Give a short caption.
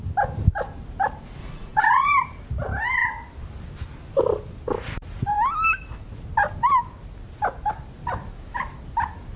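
Kitten mewing: many short, high mews with now and then a longer rising-and-falling meow.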